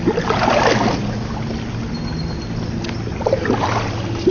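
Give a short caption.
Kayak paddle blades dipping and splashing in calm river water in runs of strokes.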